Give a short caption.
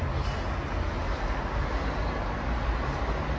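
Steady road traffic from a multi-lane highway: engines and tyres of passing cars and lorries blending into a continuous deep rumble.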